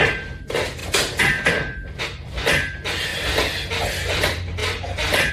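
Resistance-band exercise equipment creaking and knocking through repeated pull-down crunches, with a short squeak roughly every second and a half as the bar is pulled down and released.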